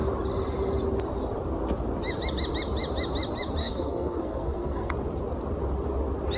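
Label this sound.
bird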